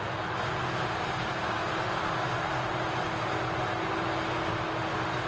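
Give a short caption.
Claas Jaguar forage harvester chopping maize and blowing it through its spout into a trailer, with the John Deere 7R tractor pulling the trailer running alongside.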